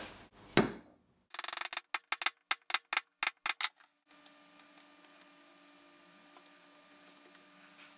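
Small metal parts of a Stanley Bailey No. 4 plane's frog being handled: one sharp metallic click about half a second in, then a quick run of about a dozen light metal taps over two seconds. A faint steady hum follows.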